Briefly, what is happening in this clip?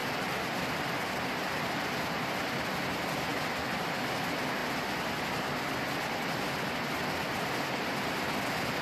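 Heavy rain pouring steadily onto a corrugated metal roof, a dense, even hiss with no let-up.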